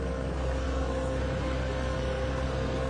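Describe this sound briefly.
Loud, steady industrial machinery noise: an even rushing hiss over a low hum, with a faint steady tone, from site plant such as an abrasive blasting rig.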